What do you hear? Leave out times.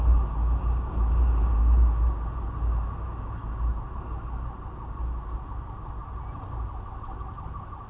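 Yamaha Fazer 250 motorcycle riding through traffic.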